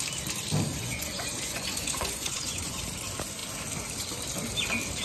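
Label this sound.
bird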